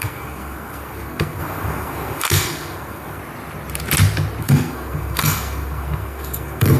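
Plastic Lego bricks clacking and knocking as a brick-built toy belt buckle is handled, pulled apart and set down on a hard tabletop: a few faint ticks, then five sharp knocks in the second half.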